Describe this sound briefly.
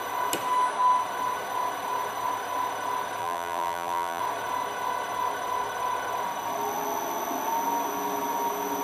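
Three-phase induction motor running on an Eaton M-Max frequency inverter at reduced speed: a steady electrical whine with a wavering, pulsing tone.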